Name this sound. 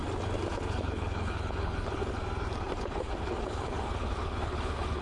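motorcycle engine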